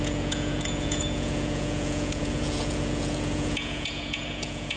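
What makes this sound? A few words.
metal tapping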